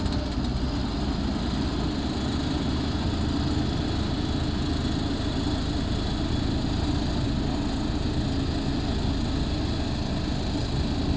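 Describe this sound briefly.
Diesel engine of an Ammann ASC100 single-drum vibratory roller running steadily as the roller compacts gravel aggregate.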